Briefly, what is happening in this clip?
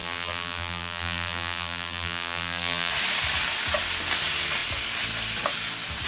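Ground pork sizzling in chili oil in a hot nonstick frying pan while a wooden spatula stirs it, scraping and knocking against the pan now and then.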